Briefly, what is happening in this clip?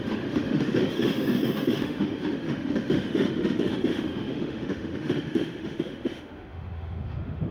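Passenger coaches rolling past close by, their wheels clattering rhythmically over the rail joints.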